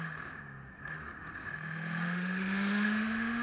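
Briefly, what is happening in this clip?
Motorcycle engine heard from an on-board camera.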